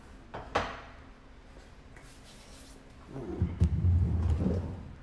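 Kitchen handling noises: a sharp knock about half a second in, then a louder stretch of rubbing and bumping close to the microphone, deep and muffled, around three and a half seconds in.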